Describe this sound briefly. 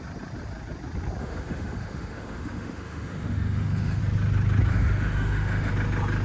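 1998 Hyundai Galloper II engine idling steadily, with a couple of sharp clicks.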